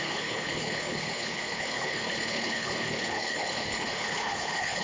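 Arctic Cat 700 ATV engine running steadily under load as the quad churns through deep mud.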